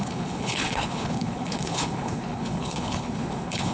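A few short crunching, tearing sounds of crusty toasted bread pizza being bitten and torn, over faint room noise. The loudest pair comes about half a second in.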